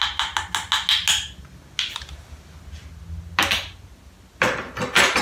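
Plastic measuring spoons tapped rapidly over a glass measuring cup to knock out cornstarch: about a dozen quick, sharp clicks in the first second and a half. A few separate knocks and a short rustle follow later.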